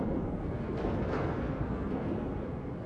A windy elevator ride with rocks reverberating on the frame as they clatter along the sides.